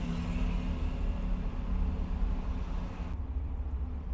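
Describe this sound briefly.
Steady low rumble of road traffic with a vehicle engine humming.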